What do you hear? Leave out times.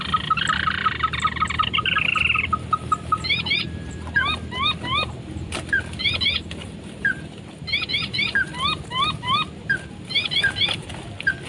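Crake ('tikusan') calling.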